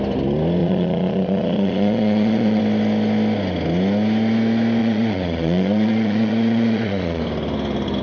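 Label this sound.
leaf blower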